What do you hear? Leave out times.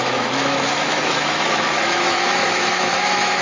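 High-speed countertop blender running loud, blending a jar of thick tamarind sauce. Its motor pitch shifts several times as the speed dial is turned.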